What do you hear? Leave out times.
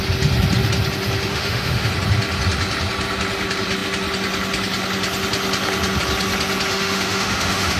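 A motor running steadily, giving a constant low hum with a held tone.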